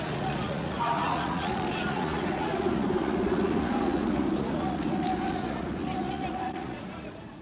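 A 4x4 SUV driving past on a street, its engine running and rising in pitch in the middle, with people's voices and street noise around it. The sound fades away near the end.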